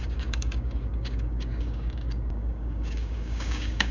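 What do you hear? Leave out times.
Light clicks, taps and scratches of fingers handling a plastic model car body and pressing a thin metal strip into place.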